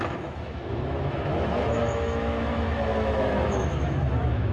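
Car engines: a loud burst of engine noise ends just after the start, then an engine's pitch rises and falls back over about three seconds, over a steady deep rumble of engines running.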